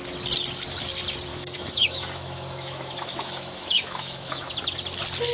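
Small songbird twittering: rapid high chirps and trills, with a few short downward-sliding notes and a dense burst of trilling near the end.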